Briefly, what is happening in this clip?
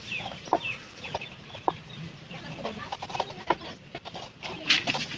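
Tip of a small kitchen knife clicking and scraping on a steel plate while carving a slice of raw green banana, with a few sharp clicks.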